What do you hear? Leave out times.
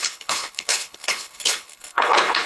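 Deck of tarot cards being shuffled by hand.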